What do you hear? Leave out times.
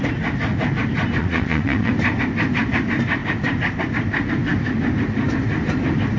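Railway carriages rolling slowly past, their wheels clicking steadily over rail joints and pointwork.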